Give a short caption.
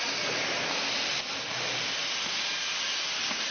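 Automatic turntable ultrasonic welding machine running.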